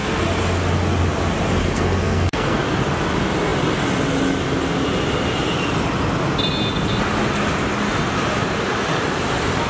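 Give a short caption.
Street traffic noise with voices in the background and brief high beeps, like horn toots, now and then.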